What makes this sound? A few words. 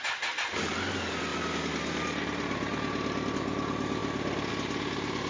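motorcycle engine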